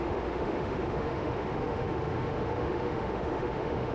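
Steady room noise: an even hiss with a faint, constant hum underneath and no distinct events.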